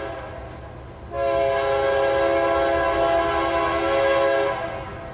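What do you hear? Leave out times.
Freight locomotive horn blowing six long blasts, each a chord of several notes, with short gaps between. Under the horn, freight cars rumble and clatter past on the rails.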